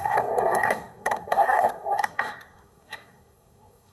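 Metal screw-on lid being twisted off a glass jar: a run of clicks and scraping as the lid turns on the threads, stopping about two and a half seconds in.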